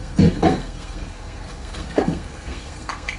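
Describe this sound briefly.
A few sharp knocks and clicks.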